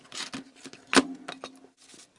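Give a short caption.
Toothbrush scrubbing a steel plate in a plastic tub of paint stripper: bristles rasping.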